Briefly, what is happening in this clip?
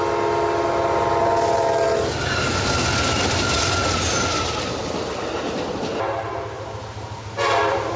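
CSX freight locomotive horns sounding multi-note chords.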